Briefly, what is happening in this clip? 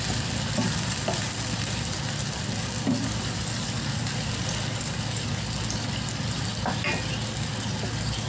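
Sauce sizzling and bubbling in a frying pan while a wooden spoon stirs and bastes. A few sharp knocks against the pan break through.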